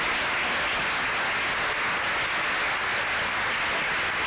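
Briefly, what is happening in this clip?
Audience applause, loud and steady.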